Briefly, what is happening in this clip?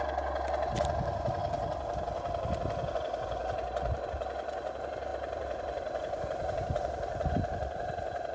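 Diesel engine sound from the DCC sound decoder of an O gauge model of Class 25 diesel D5195, playing through the loco's small speaker as it runs steadily under way.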